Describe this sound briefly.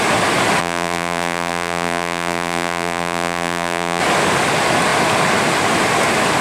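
Mountain stream rushing steadily over rocks.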